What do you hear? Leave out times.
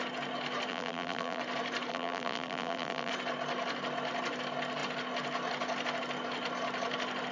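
HP 7585B pen plotter drawing a field of halftone dots: a steady, busy mechanical whirring of its pen carriage and paper drive over a constant low hum.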